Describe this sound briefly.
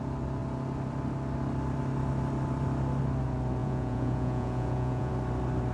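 Outboard motor of a coaching launch running steadily at cruising speed.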